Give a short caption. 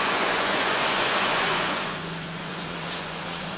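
Japan Airlines Boeing 777-200ER jet engines running loud during the landing rollout on a wet runway.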